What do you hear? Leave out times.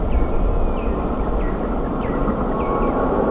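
Gulfstream G600's twin Pratt & Whitney PW815GA turbofans heard at a distance during the take-off run.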